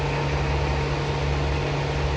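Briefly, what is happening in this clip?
Heavy-haul truck's diesel engine running steadily as it tows a house on a multi-axle moving trailer.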